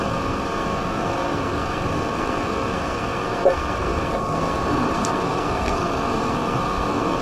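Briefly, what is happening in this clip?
Steady electrical hum with three short clicks.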